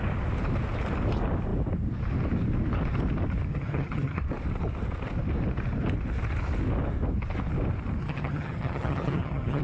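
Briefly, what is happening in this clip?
Wind buffeting the microphone of a mountain biker's action camera during a fast descent of a dirt trail, with tyre noise on the dirt and the bike clattering over bumps throughout.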